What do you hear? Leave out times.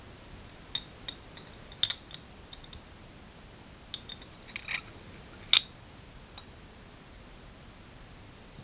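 Several light clicks and taps as a small glass fluorescent tube is handled against a foil-wrapped cup.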